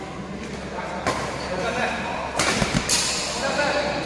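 Badminton rackets striking a shuttlecock during a doubles rally. There are three sharp hits, echoing in the hall: one about a second in, then two close together in the second half, over the murmur of voices.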